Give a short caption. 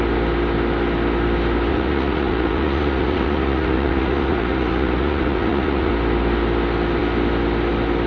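Electric stand fan running steadily: an even whooshing noise with a constant motor hum.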